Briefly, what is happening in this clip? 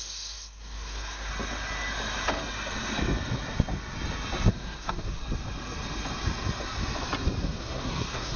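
Narrow-gauge Garratt steam locomotive moving slowly past, its cylinders hissing out steam continuously.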